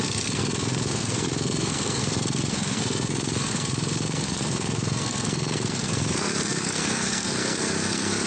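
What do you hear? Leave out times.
Engines of racing ride-on lawn mowers running and revving, several machines together, the sound changing abruptly a few times.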